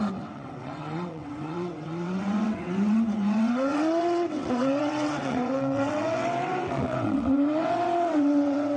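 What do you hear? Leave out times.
Off-road side-by-side race buggy's engine revving up and down over and over under throttle.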